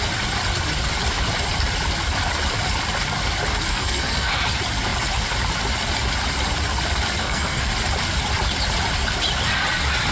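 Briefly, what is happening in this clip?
Steady trickling and running water where house sparrows bathe.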